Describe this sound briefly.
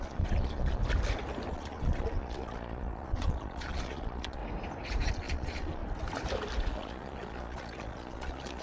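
Wind buffeting the microphone in uneven gusts, with choppy river water lapping against a concrete embankment wall.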